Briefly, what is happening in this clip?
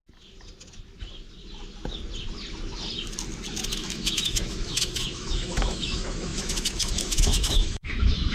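Small birds chirping outdoors over a low background rumble.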